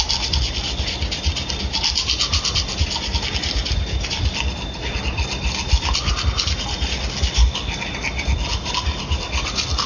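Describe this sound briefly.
Manual toothbrush scrubbing teeth with fast back-and-forth bristle strokes, going steadily throughout.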